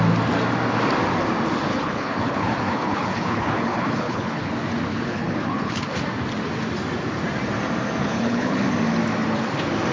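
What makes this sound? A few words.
traffic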